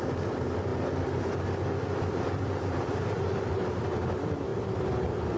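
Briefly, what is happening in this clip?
Honda S2000's four-cylinder VTEC engine, with an aftermarket JS Racing exhaust, heard from inside the cabin on track.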